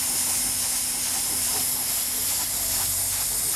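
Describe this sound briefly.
Handheld hot-air welding gun blowing while heat-welding TPO roofing membrane: a steady hiss of hot air over a low hum from its blower motor.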